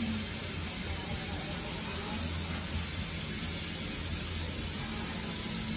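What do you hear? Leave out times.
Steady background hiss with a low hum underneath, constant throughout, with no distinct knocks or clicks standing out.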